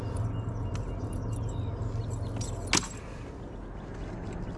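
Steady low rumble of wind buffeting the camera microphone, with one sharp click about three seconds in.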